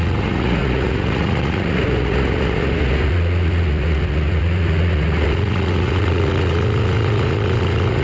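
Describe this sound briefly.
Fournier light aircraft's piston engine and propeller running steadily, heard from inside the cockpit.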